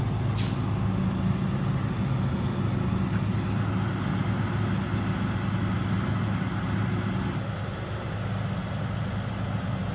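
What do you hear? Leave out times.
Detroit Series 60 six-cylinder diesel of a Freightliner Columbia running steadily to power the HIAB knuckleboom crane's hydraulics while the boom extends.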